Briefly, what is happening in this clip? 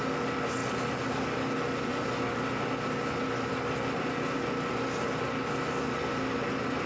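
Metal lathe running steadily with a constant whine of several fixed tones, while a strip of fine abrasive paper is held against the spinning workpiece to smooth its turned surface.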